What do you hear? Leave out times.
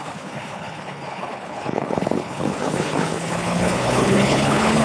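Kenworth T604 tow truck's diesel engine, heard through 7-inch straight stacks, pulling up through the gears.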